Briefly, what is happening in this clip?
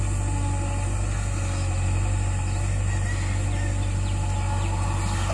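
Diesel engines of a JCB 3DX backhoe loader and a tractor running steadily with a low drone while the backhoe digs mud and swings a loaded bucket.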